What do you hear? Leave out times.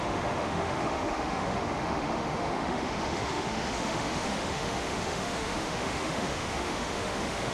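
Rushing water of a rocky forest creek and a waterfall: a loud, steady wash of noise.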